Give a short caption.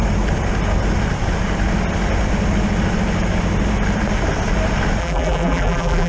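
Steady rumble of a moving electric train heard from inside the carriage: wheels running on the rails with a constant low drone.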